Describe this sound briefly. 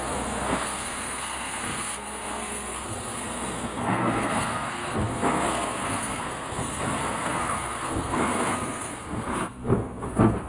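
L-class 2-10-0 freight steam locomotive pulling away: steam hissing from the cylinder area.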